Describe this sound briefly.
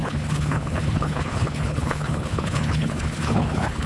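Outboard motor of a small metal boat running steadily under way, a constant low hum, with wind buffeting the microphone.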